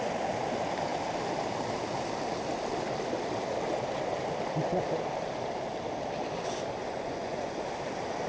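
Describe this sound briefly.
Shallow creek water running steadily over rocks and gravel where it crosses a dirt road.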